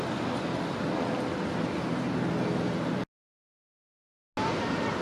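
Diesel freight locomotives running with a steady low engine rumble as the train approaches. The sound cuts out completely for about a second past the middle, then the rumble comes back.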